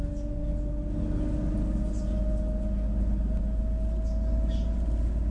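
City bus running, heard from inside: a deep, steady rumble with a whine that rises slowly in pitch as the bus gathers speed.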